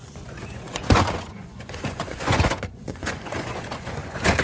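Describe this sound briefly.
Hot Wheels blister packs (cardboard cards with plastic bubbles) rustling, crackling and clattering against each other as a hand sorts through a bin of them. The clatter comes in irregular spurts over a steady low hum.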